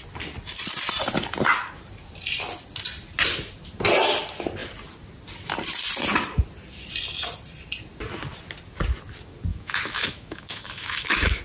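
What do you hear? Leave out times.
Hands handling plastic and glass containers and slime ingredients: an irregular clatter of clicks and knocks with crinkly rustling in between.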